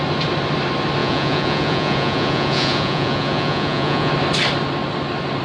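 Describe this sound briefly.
Alsthom diesel-electric locomotive idling at a standstill, a loud, steady engine hum.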